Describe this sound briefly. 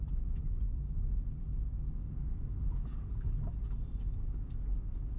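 Car being driven, heard from inside the cabin: a steady low rumble of engine and road noise, with a few clicks and knocks.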